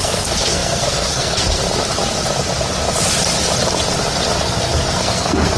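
Battered snapper deep-frying in a pot of hot oil, the oil bubbling steadily with a dense crackle.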